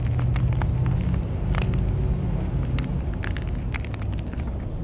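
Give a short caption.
Blocks of dyed gym chalk being crushed and crumbled, giving irregular sharp cracks and crackles over a steady low rumble.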